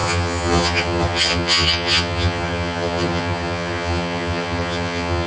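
A quick run of sharp clicks and clinks from small hard objects being handled, the loudest about one and a half seconds in, then only a faint steady hiss.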